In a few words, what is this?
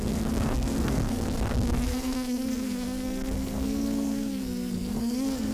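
quadcopter drone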